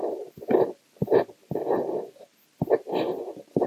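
Fine-nib Montblanc Le Petit Prince fountain pen writing Korean characters on notebook paper. Short scratching strokes of the nib on paper alternate with small ticks where the nib touches down, with brief gaps between strokes.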